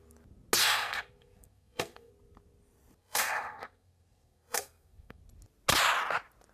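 .22LR gunshots fired from a bolt-action rifle, a Ruger Mk3 pistol and a Ruger 10/22 with supersonic and subsonic ammunition: seven sharp cracks spaced about a second or more apart. Four of them are louder with a short echoing tail, and three are brief and clipped.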